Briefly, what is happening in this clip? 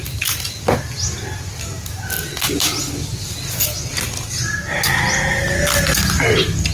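Boiled blue crab shells being cracked and pulled apart by hand.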